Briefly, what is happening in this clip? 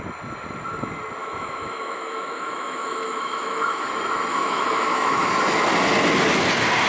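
A fast passenger train passing through the station.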